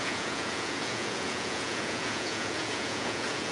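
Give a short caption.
Hail and rain falling hard, hailstones beating on roofs and concrete in a dense, steady patter that keeps an even level throughout.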